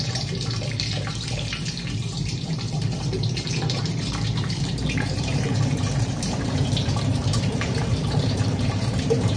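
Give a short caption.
Water running in a thin stream from the hose of a homemade stove-coil water heater into a bucket, splashing and dripping, over a steady low rushing noise.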